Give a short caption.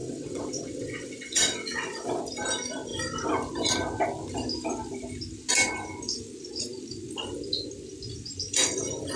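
Metal spatula stirring a thick dal and chicken keema gravy in a pan, with wet squelching and sloshing and three sharp clinks of the spatula against the side of the pan.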